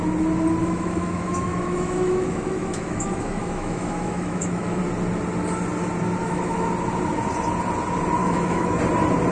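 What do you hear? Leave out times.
Inside an MTR M-Train electric multiple unit, a steady hum runs throughout.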